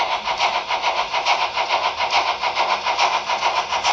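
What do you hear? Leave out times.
Sound of a Trix HO-scale DB Br 44 model steam locomotive, played through its onboard speaker: the uneven exhaust chuff of the three-cylinder prototype. Separate chuffs come faster and faster as the locomotive gathers speed.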